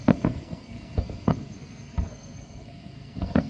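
Aerial firework shells bursting: about seven irregular bangs, some in quick pairs.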